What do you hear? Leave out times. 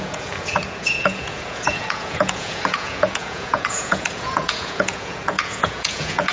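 A table tennis rally.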